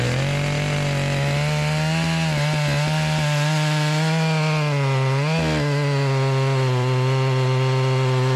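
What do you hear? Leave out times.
Stihl chainsaw running at high revs, cutting into a massive maple log.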